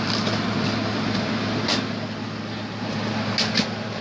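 Sharp clicks of disassembled laptop parts being handled: one about two seconds in, then two in quick succession near the end, over a steady low hum.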